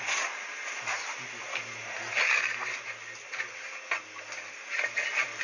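Water splashing in a metal basin, with several sharp clinks and knocks, the loudest about two and a half seconds in and near the end.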